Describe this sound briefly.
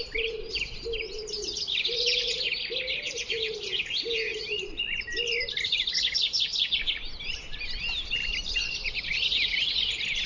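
A chorus of many small birds chirping and twittering without pause, with a lower, repeated call sounding underneath for long stretches.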